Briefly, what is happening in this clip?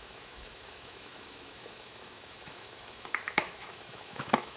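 Onions and halved potatoes frying in oil in a large pot, a steady sizzle. Scattered knocks and clatter in the pot break through it.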